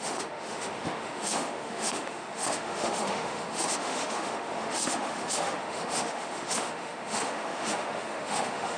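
Footsteps on a pavement while walking: sharp, irregular taps and scuffs about one or two a second over a steady hiss.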